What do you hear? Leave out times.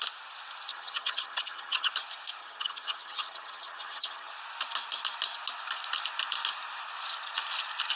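Great tit pecking at a lump of suet in a wire spiral feeder: irregular flurries of sharp, thin clicks and taps.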